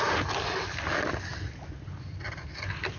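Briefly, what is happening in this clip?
Close handling noise: irregular rustling and scraping in dry grass and a plastic bag.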